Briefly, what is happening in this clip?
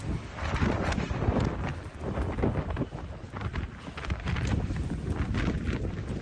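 Storm wind buffeting the phone's microphone in strong gusts, a loud, rumbling rush with a hiss of rain.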